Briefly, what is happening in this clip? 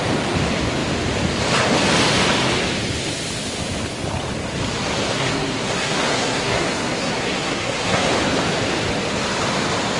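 Small sea waves breaking at the shoreline and washing up over sand.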